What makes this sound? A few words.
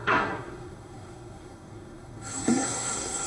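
water tap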